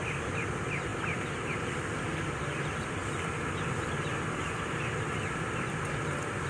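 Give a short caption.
Steady outdoor background noise with a low hum.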